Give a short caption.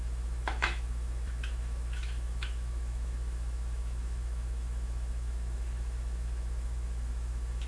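A steady low hum with evenly spaced overtones runs throughout.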